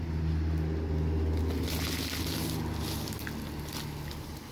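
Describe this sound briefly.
Plastic mailer envelopes rustling as they are handled.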